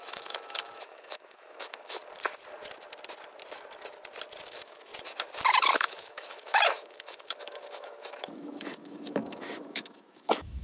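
Masking tape being peeled off a painted plastic model airplane: light crackling and rustling, with two louder peels about five and a half and six and a half seconds in.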